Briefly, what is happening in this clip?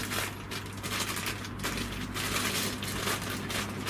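Handling and fitting of a handlebar phone holder's parts.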